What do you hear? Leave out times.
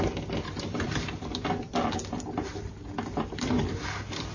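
Irregular small clicks, taps and scraping of hands working the Biasi boiler's plastic display board and its plug-in connectors, with a few louder knocks along the way.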